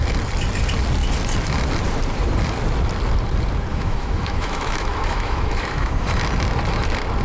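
Wind buffeting a helmet-mounted action camera while riding a road bike, a loud, uneven low rumble, with road and tyre noise underneath and a few faint clicks.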